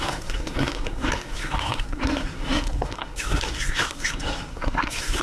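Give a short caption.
Close-miked crunching and chewing of crumbly frozen shaved ice coated in passion fruit pulp: a dense, continuous run of crisp crunches with wet mouth sounds.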